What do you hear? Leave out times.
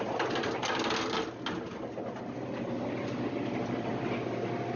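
Condenser fan of a commercial refrigerator's condensing unit running with a steady hum.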